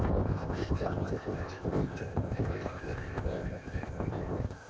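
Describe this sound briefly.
A flock of geese in flight, honking over and over with many overlapping calls, over a heavy rumble of wind on the microphone.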